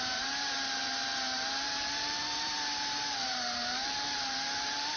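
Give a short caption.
Cinewhoop FPV drone's motors and ducted propellers whining loudly, heard from the onboard camera.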